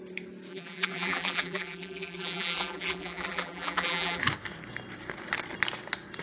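Plastic packet of cocoa powder crinkling and rustling as it is handled and opened: a long burst of crinkling for a few seconds, then scattered sharp crackles near the end.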